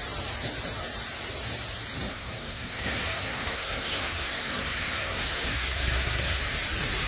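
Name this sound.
hiss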